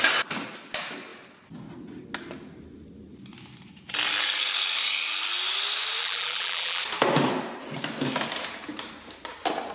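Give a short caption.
Corded power tools and a hair dryer running as a heavy-load test.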